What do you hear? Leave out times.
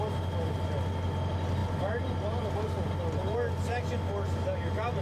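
EMD SD40-2 locomotive horn heard from the cab.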